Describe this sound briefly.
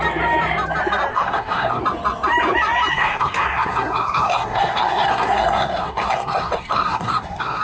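Gamefowl roosters crowing over and over with hens clucking, many birds calling at once from a yard of pens.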